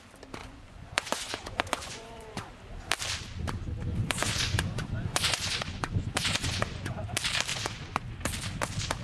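A pair of bullwhips, one in each hand, cracked again and again in an irregular run of sharp cracks, some coming in quick pairs.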